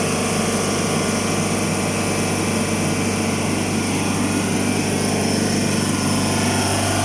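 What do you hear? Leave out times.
Compressor of a York Millennium unit running with a steady mechanical hum.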